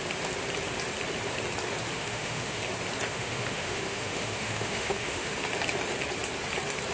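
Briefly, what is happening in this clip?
Light rain pattering outside a window, faint and steady, with scattered small drips.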